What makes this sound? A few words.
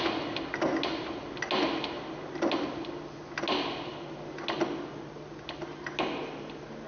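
film projector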